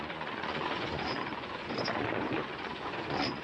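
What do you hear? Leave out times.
Diesel engine of a herring fishing boat running at sea, a steady rumbling throb mixed with the wash of water and wind.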